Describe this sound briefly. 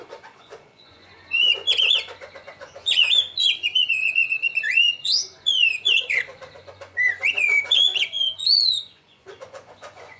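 Oriental magpie-robin (kacer) singing loudly in repeated phrases of quick, rising and falling whistled notes, about ten phrases with short pauses between.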